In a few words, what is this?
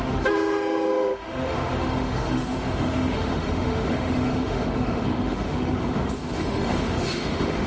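freight train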